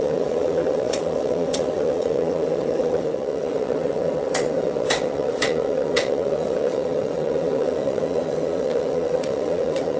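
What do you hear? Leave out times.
Hand hammer striking red-hot steel on a small anvil.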